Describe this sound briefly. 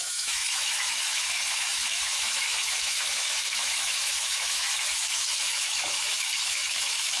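Bacon sizzling steadily in hot oil in a frying pan.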